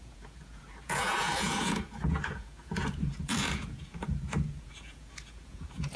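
Plastic zip ties being pulled tight through their ratchet locks around rebar and a plastic bucket rim: a zipping rasp for about a second, about a second in, and a shorter one around the middle, with small knocks and rubbing of hands on the bucket.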